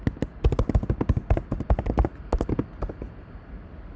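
Typing on a computer keyboard: a quick, uneven run of key clicks for the first two and a half seconds or so, then fewer, fainter taps near the end.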